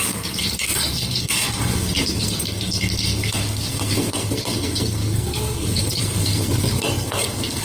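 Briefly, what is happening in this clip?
A metal spatula scrapes and clinks against a wok, stirring shredded chayote that is sizzling in its broth.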